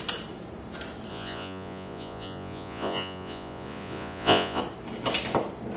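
Irregular metallic clicks and clinks of the lock ring being tightened on a bullet-seating die in a reloading press, to keep the die from moving. The loudest clicks come about four and five seconds in.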